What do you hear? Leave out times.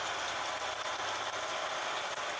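Gentle rain falling steadily: a dense, even hiss of rain with many small, separate drop ticks scattered through it.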